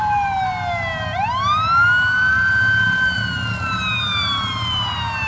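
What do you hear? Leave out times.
Fire engine siren on a wail.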